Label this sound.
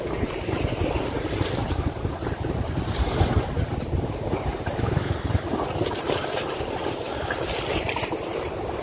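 wind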